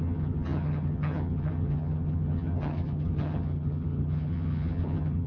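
Mine trolley train running on its rails: a loud steady low rumble with irregular sharp clacks from the wheels every second or so.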